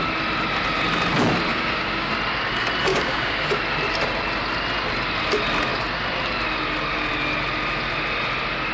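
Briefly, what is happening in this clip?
Mobile wood chipper with a hydraulic crane working: a steady heavy machine noise with a whine that wavers in pitch as the crane moves.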